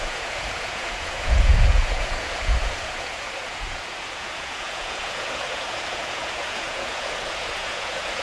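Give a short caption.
Small rocky stream running and trickling over stones, a steady rushing hiss.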